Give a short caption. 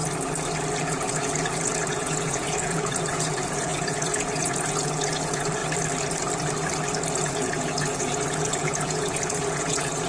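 Kitchen faucet with a spray-head aerator running steadily, its thin spray splashing onto a plate in a stainless steel sink.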